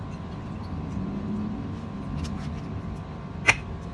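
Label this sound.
glass bottle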